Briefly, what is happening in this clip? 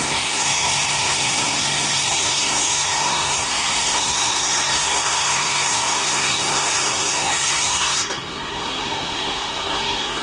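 Old table saw ripping a wooden beam lengthwise, the blade cutting continuously as the timber is fed through.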